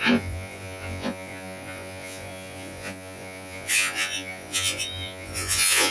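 Cumin seeds crackling and spluttering in hot oil in a pan, in quick clusters of sharp pops that start about three and a half seconds in. Two light knocks near the start.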